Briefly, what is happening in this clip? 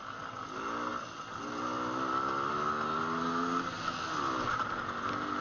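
Jawa 250/353's single-cylinder two-stroke engine under way.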